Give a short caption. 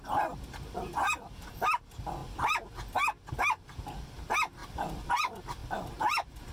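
Small curly-coated white dog barking at the sweeping windshield wipers, in quick high-pitched yips that come in short runs of two or three.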